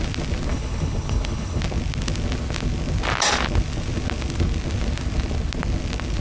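A low steady hum with scattered faint clicks and crackles. About three seconds in there is one loud, short burst of noise that dies away quickly.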